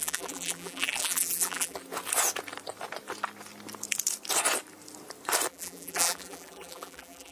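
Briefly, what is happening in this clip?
Close-miked crunching and cracking of shrimp shells as large red shrimp are bitten and broken apart by hand and mouth, many sharp irregular cracks with wet mouth sounds between them.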